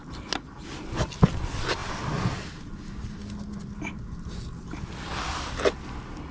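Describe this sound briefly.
Hard plastic diverter-valve parts being handled and fitted together by hand: scattered clicks and scrapes.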